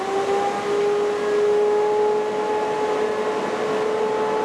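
Tornado Tech TF 200H1D fume-extraction fan finishing its spin-up: its motor whine rises in pitch through the first half second, then the fan runs steady with a level whine over a rush of air.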